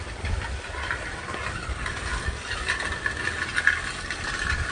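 Road noise inside a moving car: a steady low rumble with a hiss above it.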